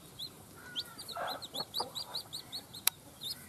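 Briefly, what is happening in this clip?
Newly hatched chicks peeping.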